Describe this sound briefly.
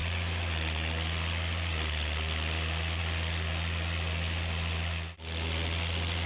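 John Deere tractor's diesel engine heard close at its vertical exhaust stack, running steadily with a deep, even exhaust note.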